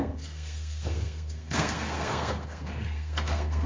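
A sharp knock, then stretches of scraping and rubbing as a rusted factory exhaust section is worked loose from its hangers, over a steady low hum.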